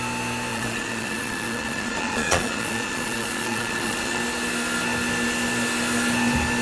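Hunter Revolution tire changer running its automatic tire-demount cycle with the go pedal held: a steady electric motor hum and whine as the wheel is turned, with a single sharp click about two and a half seconds in.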